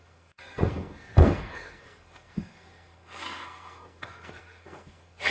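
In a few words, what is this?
dumbbell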